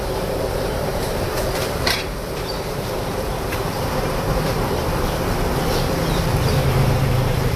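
Loud, steady rumble of a street-stall kitchen's burners and machinery, with a steady hum. A sharp metal clink of a ladle against the pot comes about two seconds in.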